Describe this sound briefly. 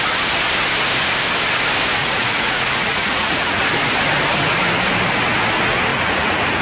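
Steady, loud rushing noise of air buffeting a high-power rocket's onboard camera as the rocket climbs after launch.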